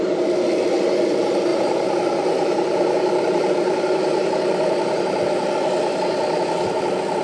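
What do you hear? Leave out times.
RC model tank running with a steady, engine-like drone and the hum of its electric drive.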